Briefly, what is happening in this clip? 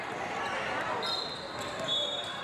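Basketballs bouncing on a hardwood court amid an indistinct hubbub of many players' and spectators' voices, echoing in a large hall.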